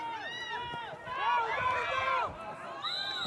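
Spectators shouting and cheering at a youth football play, many voices overlapping. Near the end, a referee's whistle blows a steady high note, ending the play.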